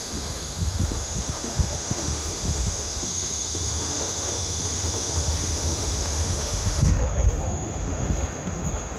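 Insects trilling steadily in a high, even chorus that cuts off abruptly about six and a half seconds in, leaving a thinner high trill, over an uneven low rumble of wind on the microphone.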